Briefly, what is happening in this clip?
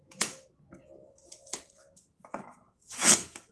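Packing tape being slit with a knife and ripped off a cardboard box in a series of short tearing rips.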